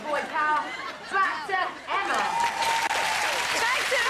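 A woman's voice calling out in short phrases, then from about two seconds in a studio audience cheering and applauding, with many voices at once.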